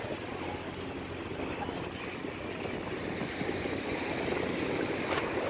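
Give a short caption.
Small sea waves washing in shallow water, with wind rumbling on the microphone and a few brief sharp clicks.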